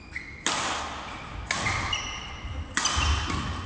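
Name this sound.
badminton rally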